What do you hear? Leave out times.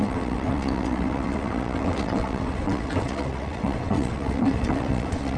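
Diesel railcar running, heard at the gangway between two cars.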